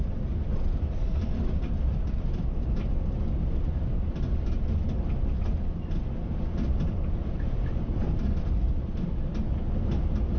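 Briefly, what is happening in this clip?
Inside the cab of a Volvo B9R coach on the move: a deep, steady engine and road rumble with frequent small rattles and clicks from the cab fittings.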